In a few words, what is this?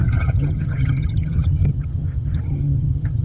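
underwater splashing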